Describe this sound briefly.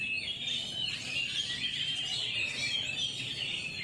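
Several caged oriental magpie-robins singing at once: a dense chorus of overlapping whistles and chirps.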